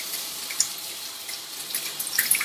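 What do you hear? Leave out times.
Water from a grooming-tub hand sprayer hissing onto a dog's wet coat and dripping and splashing into the tub.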